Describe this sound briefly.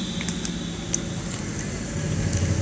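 Handling noise from a wireless neckband earphone and its plastic packaging: rustling and scattered sharp clicks.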